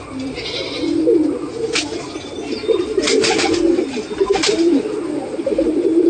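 Domestic pigeons cooing in a loft: a continuous run of low, wavering coos. A few sharp clicks come through in the middle.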